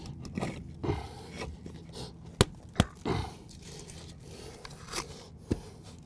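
Piece of concrete slab scraping and grating over limestone screenings as it is slid and bedded into place, with a few sharp clicks of stone and grit.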